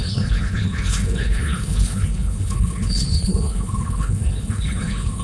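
Outdoor ambience: a few short, high bird chirps over a steady low background rumble, with a faint, steady insect buzz.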